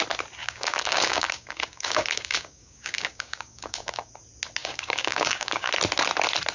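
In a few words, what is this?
plastic bag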